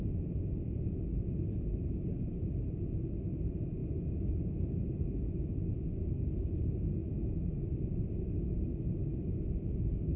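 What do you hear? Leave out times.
Steady roar of a Boeing 747-400's cabin on final approach, its engines and the airflow over the extended flaps.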